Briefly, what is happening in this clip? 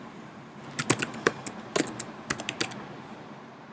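Keystrokes on a computer keyboard.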